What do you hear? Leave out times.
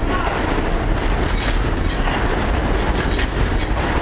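Subway trains in an underground station. An R160 train pulls out past the platform with a loud, steady rumble and clatter of wheels.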